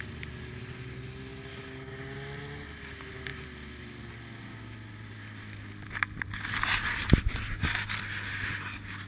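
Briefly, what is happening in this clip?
Polaris Indy Widetrak two-stroke snowmobile engine running steadily while hauling six riders.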